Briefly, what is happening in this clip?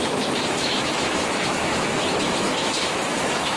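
Steady rain from a summer thunderstorm, with nearby drops ticking on a surface.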